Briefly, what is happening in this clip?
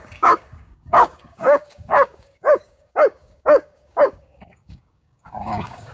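Dog barking in play.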